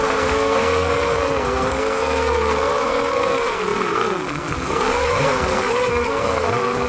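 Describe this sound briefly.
Onboard audio from an Emax 250 racing quadcopter: its four brushless motors and propellers whine steadily, the pitch rising and falling constantly with the throttle.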